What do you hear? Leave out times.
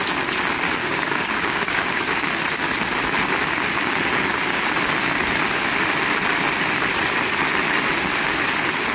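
Heavy rain pouring down with a steady, dense hiss.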